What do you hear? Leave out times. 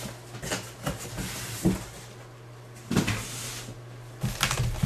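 Shrink-wrap crinkling and cardboard rustling, with scattered taps and clicks, as a 2018 Diamond Kings baseball card box is unwrapped, opened and its packs are set down, over a steady low hum.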